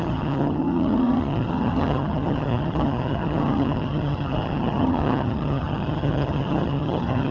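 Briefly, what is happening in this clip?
KTM EXC 250 F's single-cylinder four-stroke engine heard from on board, its revs rising and falling over and over as it accelerates and shifts through the gears, over a steady rush of wind on the microphone.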